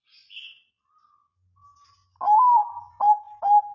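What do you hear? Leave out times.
Zebra dove (Bangkok-type perkutut) cooing.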